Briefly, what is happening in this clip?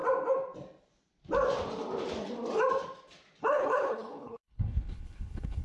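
Mini Goldendoodle barking in three drawn-out bouts under a polar bear rug.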